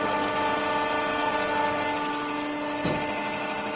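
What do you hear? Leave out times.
Cylinder-head resurfacing machine running with a steady whine from its motor and hydraulic pump, its rotating cutter head working across an engine cylinder head.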